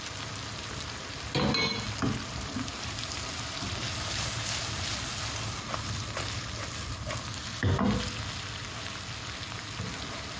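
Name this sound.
frying pan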